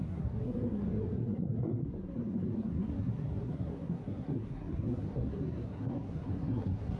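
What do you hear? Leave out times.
Wind rumbling on the microphone, mixed with the low rumble of a Tri-Rail commuter train passing.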